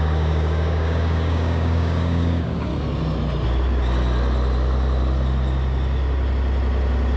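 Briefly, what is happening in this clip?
Heavy diesel truck engine running at low speed, its note shifting a few times as it pulls through the lot.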